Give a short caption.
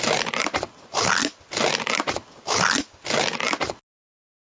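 Small scissors cutting paper in a steady run of crisp snips.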